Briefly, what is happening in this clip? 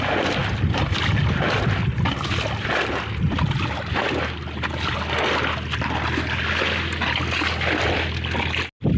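Muddy water splashing and sloshing in irregular strokes as a shallow pool is bailed out with a bucket.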